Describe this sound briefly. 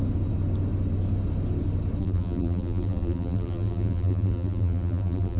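Tour boat's motor running steadily, a low even drone with faint short high ticks scattered over it.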